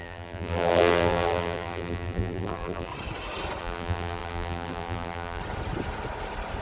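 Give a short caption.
Tofaş Şahin and Doğan sedans' petrol engines running and revving as the cars push bumper to bumper.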